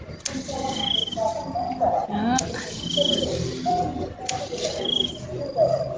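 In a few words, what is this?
scissors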